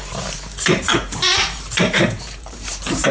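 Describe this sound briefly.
A pug reverse sneezing.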